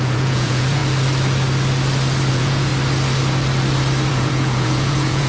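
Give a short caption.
A machine running steadily at one constant pitch: a strong low hum with an even hiss above it.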